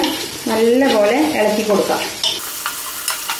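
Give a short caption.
Wooden spoon stirring onion, capsicum and tomato frying in oil in a non-stick pot: sizzling, with the spoon scraping, squeaking and knocking against the pot.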